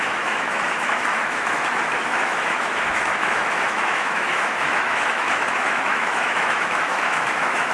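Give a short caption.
Concert-hall audience applauding steadily after a performance.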